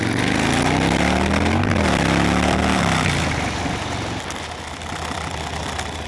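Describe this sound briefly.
Motorcycle engines running at road speed, with wind rushing past.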